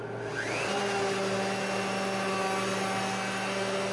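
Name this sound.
router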